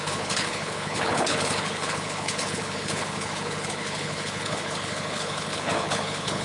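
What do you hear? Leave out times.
Flux-cored arc welding on a steel pipe repair sleeve: the arc crackles and hisses with scattered sharp pops, over an engine running steadily underneath.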